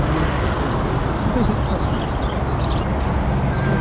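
Steady background rumble and hiss with faint voices in it.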